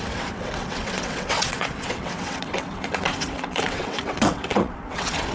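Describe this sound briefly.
Kitchen shears snipping through a thin black plastic plant pot: an irregular series of sharp crackling snips and clicks as the blades work around the rim.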